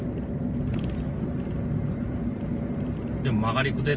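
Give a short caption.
Steady road noise of a car driving, heard inside the cabin: an even low rumble of tyres and engine at constant speed.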